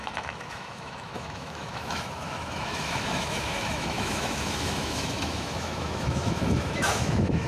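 Diesel minibus driving past on a dirt road, its engine and tyres on the gravel growing louder as it comes close. Near the end, gusts of wind buffet the microphone, and a brief high sound falls in pitch about seven seconds in.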